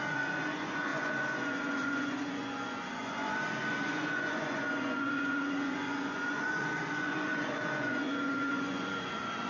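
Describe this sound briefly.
Riccar R10S SupraLite upright vacuum cleaner running on carpet: a steady motor whine over a rushing airflow, its pitch dipping slightly now and then as it is pushed along.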